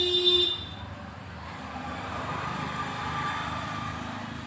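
A short horn blast lasting under a second, then the low rumble of an approaching diesel train that slowly grows louder.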